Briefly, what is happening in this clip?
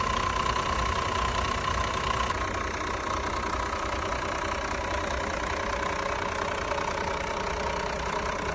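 Yamaha SX420KSH marine turbo-diesel engine running steadily, heard up close in the open engine bay.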